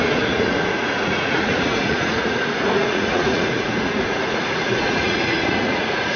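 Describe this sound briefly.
Passenger train coaches rolling past close by: a steady, loud rush of steel wheels on rails, with a thin high steady tone running through it.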